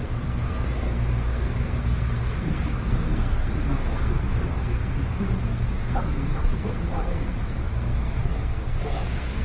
Traffic Sound, Dialogue among the elderly, Binaural recordings, Zoom H4n+ Soundman OKM II ( SoundMap2014016 -11)
Taitung County, Taiwan, 16 January, ~15:00